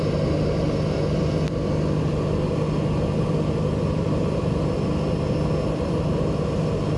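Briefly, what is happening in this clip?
Cessna 208B Grand Caravan's PT6A turboprop engine and propeller running steadily at low power, heard inside the cabin as an even drone.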